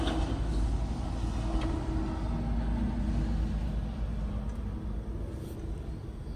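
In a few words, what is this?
background noise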